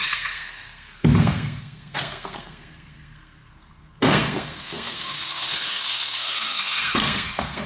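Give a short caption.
A power saw cutting laminate-faced particle board in several runs.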